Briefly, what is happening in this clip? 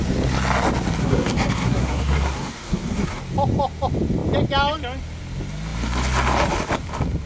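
Jeep Wrangler engine revving in three pushes as it crawls over a rock ledge, the pitch rising and falling with each push.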